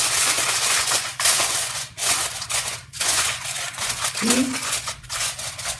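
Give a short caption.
A sheet of aluminium foil crinkling and rustling in irregular bursts as it is spread over a large pot and pressed down around the rim.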